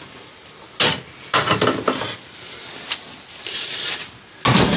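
A few short knocks and clicks from a cordless screw gun being handled while mounting hardware, with quiet gaps between; the loudest knock comes near the end.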